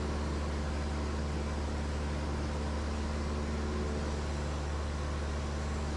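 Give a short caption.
Cessna 172's piston engine and propeller running steadily in cruise flight, heard from inside the cabin as a constant low drone.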